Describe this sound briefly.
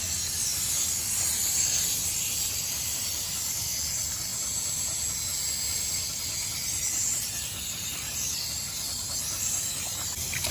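Garden hose spray nozzle spraying water into a dog's thick wet coat as it is rinsed.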